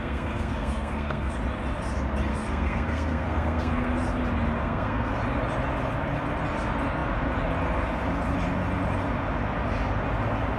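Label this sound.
ambient noise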